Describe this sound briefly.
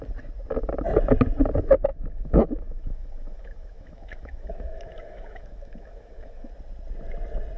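Muffled underwater sound picked up by a GoPro in its waterproof housing.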